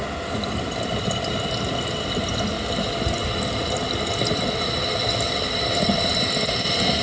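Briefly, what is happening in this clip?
Water bubbling through the percolator of a glass dab rig as air is drawn through it.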